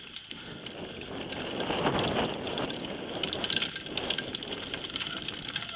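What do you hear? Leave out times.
Downhill mountain bike running fast over a rough dirt trail, heard from a helmet-mounted camera: a rushing noise that swells and fades, with constant clicking and rattling from the bike's chain and frame over the bumps.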